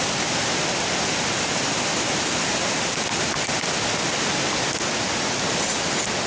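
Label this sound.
background noise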